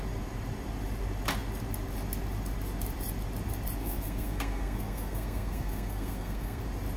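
A kitchen knife slicing the hard scutes off the sides of whole horse mackerel, with two short, sharp scraping cuts about one and a half and four and a half seconds in and faint clicks between them. A steady low mechanical hum runs underneath.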